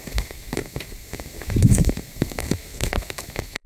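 Handling noise from a phone being moved around: scattered clicks, knocks and rustling, with a low rumbling bump about two seconds in and sharp clicks near the end.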